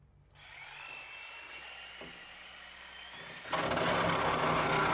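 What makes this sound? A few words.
angle grinder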